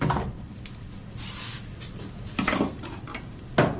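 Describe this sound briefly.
Pots and metal utensils being handled in a busy kitchen: a long run of irregular clinks and knocks.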